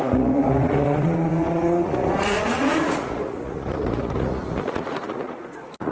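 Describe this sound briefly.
A car engine running under way.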